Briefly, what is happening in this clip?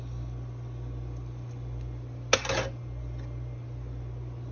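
Glass espresso shot glasses clinking as they are handled.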